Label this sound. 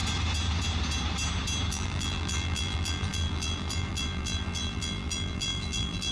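crossing bell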